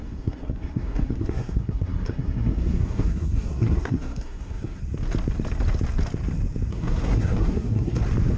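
Mountain bike riding fast over rock slabs and leaf-covered dirt: the tyres and frame clatter and rattle in a rapid, irregular stream of knocks, over a constant low rumble of wind on the microphone.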